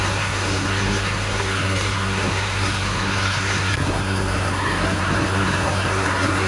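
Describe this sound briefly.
New Holland 480 tractor's diesel engine running steadily under load while it drives a rotavator through the soil.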